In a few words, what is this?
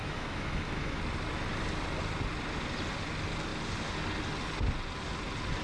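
camera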